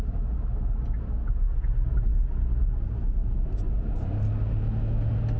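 Hyundai Casper's 1.0-litre turbo three-cylinder engine and tyre rumble heard inside the cabin while driving at road speed: a steady low drone. The engine's hum grows stronger about four seconds in as the car pulls.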